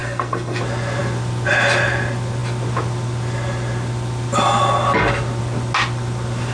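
Hands working a weighing scale: a soft rustle about one and a half seconds in, then a knock about four and a half seconds in and a sharp click a second later, over a steady low hum.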